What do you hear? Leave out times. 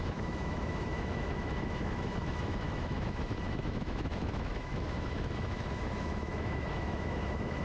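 Helicopter heard from aboard in flight: a loud, steady rush of rotor and engine noise with a constant high whine over it.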